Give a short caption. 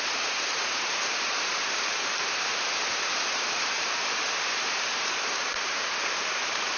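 Heavy rain pouring steadily onto a street and pavement, a dense even hiss.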